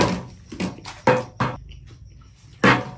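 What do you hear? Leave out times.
A small plastic soft-drink bottle, partly filled with liquid, being flipped again and again and landing on a glass tabletop: about a dozen sharp, irregular knocks and bounces.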